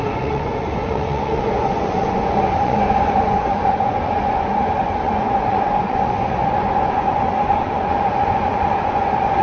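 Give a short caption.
Toei Oedo Line 12-600 series subway car, a linear-motor train with a Hitachi SiC VVVF inverter, running through a tunnel as heard from inside the car. Its running noise is a steady rumble with a few steady whining tones above it.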